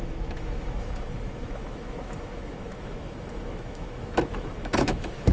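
Car travelling on the highway, a steady low rumble of road noise heard inside the cabin, with a few sharp knocks and clicks in the last second and a half.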